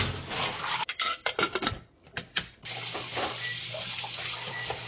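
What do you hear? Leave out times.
Kitchen cooking-prep sounds. Tap water runs over seafood rinsed in steel bowls and a mesh strainer, with clinks and knocks of steel bowls.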